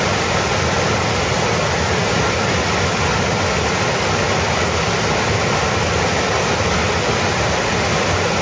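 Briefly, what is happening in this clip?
Spring-fed stream rushing over rocks in a shallow cascade: a steady, even rush of white water.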